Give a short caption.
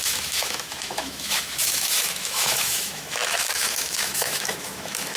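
Plastic bottom cover of an MSI Vector 16 HX laptop being pried off by hand.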